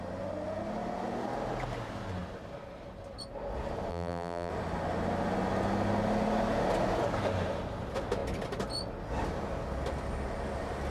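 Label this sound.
truck engine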